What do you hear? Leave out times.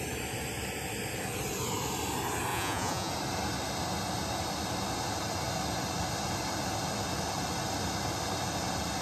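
Steady rushing test noise played through a JBL CBT 70J-1 line-array speaker for an SPL measurement.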